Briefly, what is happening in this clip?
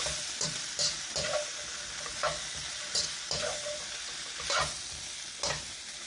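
Vegetables sizzling in a hot wok, stirred and scraped with a slotted metal spatula that clinks sharply against the pan.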